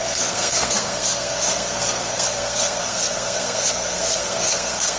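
Steel knife blade stroked back and forth across the palm of a bare hand, stropping the edge as the final stage of sharpening: faint, soft swishes, about two or three a second, over a steady faint hum.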